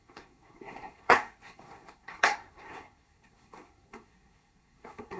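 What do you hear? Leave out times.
Someone moving about a small room and handling objects at a shelf: scattered soft clicks and knocks.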